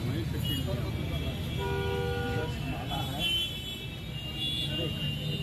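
A vehicle horn sounds once, a steady single-pitched toot under a second long about one and a half seconds in, over the steady chatter of a large crowd and street noise.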